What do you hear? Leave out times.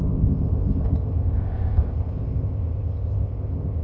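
Steady low rumble of a city route bus's engine and road noise, heard from inside the bus as it drives.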